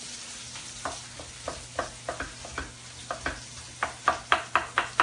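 Knife chopping on a cutting board, dicing grilled pineapple: a run of sharp strikes starts about a second in and grows quicker and louder.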